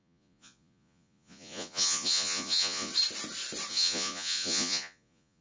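Hand-held balloon pump worked in quick strokes, a rush of air surging with each stroke for about three seconds and stopping abruptly, as a long twisting balloon is inflated.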